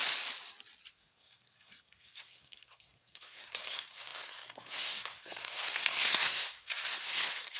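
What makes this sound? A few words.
footsteps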